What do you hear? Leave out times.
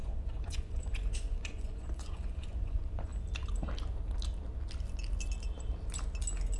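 Close-miked eating sounds of a person chewing and smacking on rawas fish masala and rice, with wet squishing as fingers pull the soft fish apart in the gravy. Many small clicks and smacks run over a low steady hum.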